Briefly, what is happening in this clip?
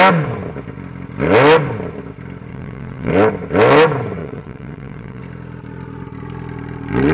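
Suzuki Bandit 600 inline-four engine running at idle through a Danmoto XG-1 aftermarket exhaust, loud, with about ten sharp throttle blips, several in quick pairs, each rev climbing and dropping straight back to idle.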